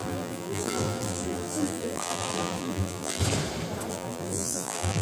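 Badminton rackets striking a shuttlecock in a fast singles rally: three sharp hits, a second to a second and a half apart, each ringing briefly in a large hall.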